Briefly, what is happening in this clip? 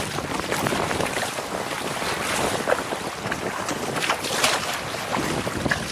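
Double-bladed kayak paddle strokes splashing in choppy sea water, under wind buffeting the microphone.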